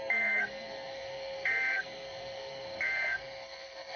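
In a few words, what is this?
weather radio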